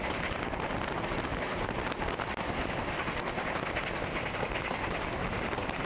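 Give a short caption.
Ivatt steam tank locomotive on the move, heard from its footplate: a steady rush of running noise from the engine and wheels on the rails, with wind on the microphone.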